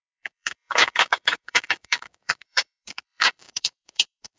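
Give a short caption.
Brown kraft-paper pattern crackling as it is folded over and pressed flat by hand.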